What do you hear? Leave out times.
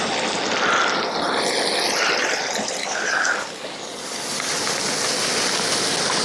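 Butter and olive oil sizzling on a hot propane disc griddle (skottle) as rice is worked in with a spatula.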